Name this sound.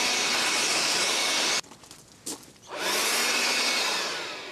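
electric motor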